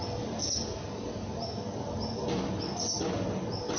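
A small bird chirping outside, one short high chirp repeated about once a second. Partway through, a man draws on a cigarillo and breathes the smoke out in a couple of breathy puffs.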